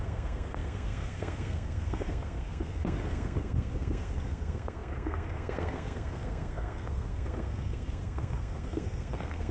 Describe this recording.
Binaural: New Year's Eve in front of my house with my wife, good friend and a few neighbors. I whisper to my friend to watch the time before loosing some fireworks of our own, while the city erupts with explosions. CA14 omnis > DR 100 MK2